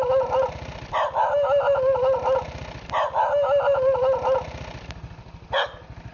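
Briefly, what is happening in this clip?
Dog barking over and over.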